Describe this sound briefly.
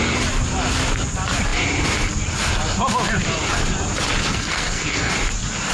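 Footsteps of a person walking at a steady pace across grass and onto asphalt, with faint voices in the background.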